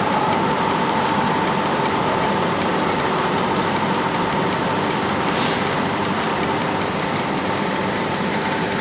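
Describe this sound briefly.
Yarn winding machine running steadily, its shaft spinning a row of yarn cones as it winds back the yarn unravelled from defective knitted sweater fabric.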